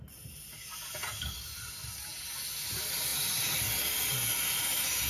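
Water hissing through a toilet's angle-stop shut-off valve and supply line as the valve is slowly opened, the toilet tank refilling. The hiss starts just after the beginning and builds steadily louder as the valve opens further.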